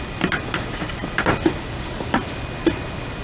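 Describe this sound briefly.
Hands tapping and handling the plastic relay-and-fuse box cover and trim in a car's engine bay: scattered short clicks and taps.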